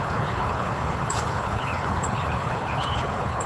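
Steady outdoor background noise with a low rumble, broken by a few short high-pitched chirps, likely from birds, spaced about a second apart, and a single sharp click about a second in.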